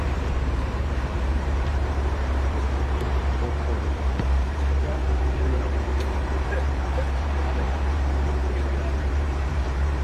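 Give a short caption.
Steady low rumble of an idling vehicle engine with street traffic noise, and indistinct voices murmuring now and then.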